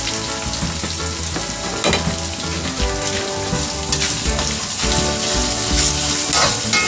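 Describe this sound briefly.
Ground spice paste and aromatic leaves sizzling in hot oil in a wok, with a steady frying hiss.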